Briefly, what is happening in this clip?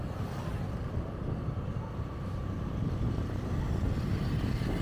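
Steady engine and road rumble of a motorcycle ride, with wind on the microphone.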